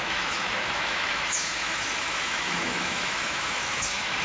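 Automatic inline piston filling line running with a steady mechanical noise. Two short, sharp high hisses come through, one about one and a half seconds in and one about three and a half seconds in.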